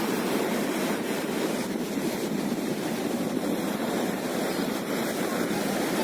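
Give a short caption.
Sea surf washing and breaking over a flat rocky shore: a steady rushing noise that holds level throughout.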